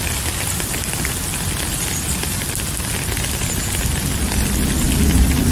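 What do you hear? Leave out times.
Rain falling on a puddle and wet ground: a steady hiss with scattered separate drop taps.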